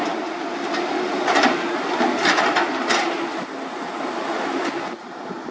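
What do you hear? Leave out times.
Several long-reach Caterpillar excavators working a canal bank: a steady diesel engine and hydraulic drone, with repeated sharp metallic clanks and squeaks from the buckets, booms and tracks.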